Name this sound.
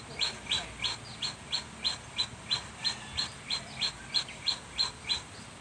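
chirping animal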